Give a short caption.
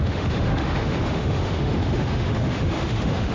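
Sikorsky CH-53E Super Stallion heavy-lift helicopter hovering close overhead: loud, steady rotor and engine noise.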